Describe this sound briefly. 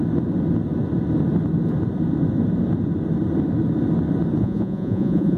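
Steady roar of a jet airliner's engines and airflow heard from inside the passenger cabin during the climb after takeoff.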